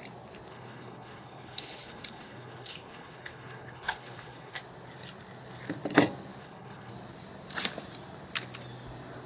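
Steady chorus of crickets, a continuous high-pitched drone. Over it, a few short clicks and knocks from handling the percussion muzzleloader, the loudest about five and a half seconds in.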